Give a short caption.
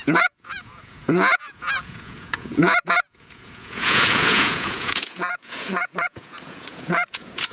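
Geese honking over and over as a flock flies in low overhead, each honk a short call rising sharply in pitch.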